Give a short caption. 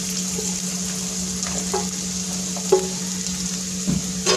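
Chopped onions sizzling in hot oil with cumin seeds in a non-stick wok. The sizzle starts suddenly as they go in and runs on steadily, with a few short taps and clicks.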